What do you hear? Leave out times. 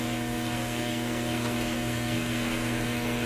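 Hamilton Beach microwave oven running mid-cycle, a steady electrical hum.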